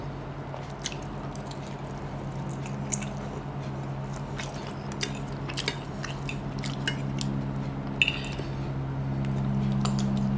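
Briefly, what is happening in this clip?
Close-up eating sounds: a metal fork clinking and scraping on a plate, with noodles being slurped and chewed, in scattered sharp clicks and short wet bursts over a steady low hum.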